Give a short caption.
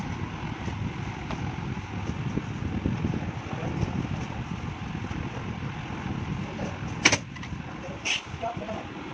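Shredded-textile sofa stuffing being pulled and packed by hand, a rough rustling under a run of sharp clicks and knocks that come in quick bursts.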